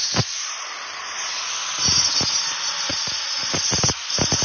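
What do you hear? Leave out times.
Angle grinder with a thin cutting disc slicing through a square steel tube: a loud grinding hiss that surges and dips with short breaks as the disc bites into the metal.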